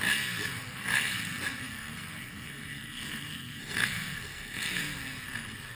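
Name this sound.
dirt bike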